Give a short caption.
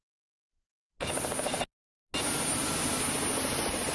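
Aircraft engine noise close by.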